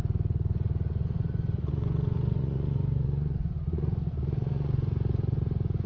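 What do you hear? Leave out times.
Motorcycle engine running steadily as it is ridden, a low, evenly pulsing drone with a few brief dips in level.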